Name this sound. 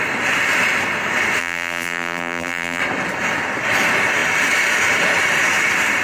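gas torch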